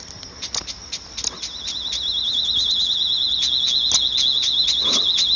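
A continuous high, rapidly warbling insect trill that comes in about a second in and carries on steadily, with scattered short high ticks and chirps around it.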